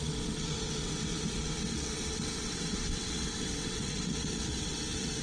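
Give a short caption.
Allett Liberty battery-powered cylinder mower running, a steady whirr with a hiss from the spinning reel and small irregular knocks underneath.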